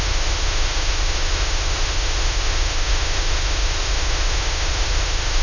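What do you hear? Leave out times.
Loud, steady static hiss with a low hum beneath it, unchanging throughout; no other sound stands out above it.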